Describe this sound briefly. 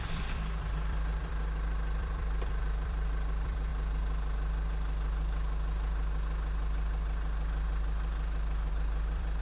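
Motor vehicle engine sound, laid over the toy footage.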